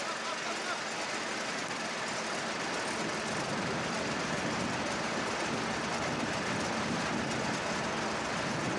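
Steady outdoor background rumble that grows louder about three and a half seconds in, with faint distant voices.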